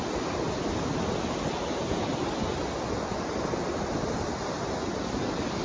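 Ocean surf rolling in and breaking on a sandy beach: a steady wash of noise, with wind buffeting the microphone in low rumbling gusts.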